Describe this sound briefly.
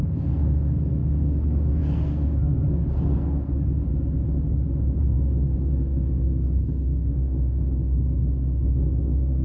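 Steady engine and road rumble heard from inside the cabin of a 2001 Saab 9-5 Aero on the move, its 2.3-litre turbocharged four-cylinder running under way.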